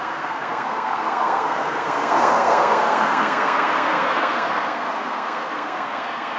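A car passing on the street: its road noise swells to a peak about two and a half seconds in, then fades away.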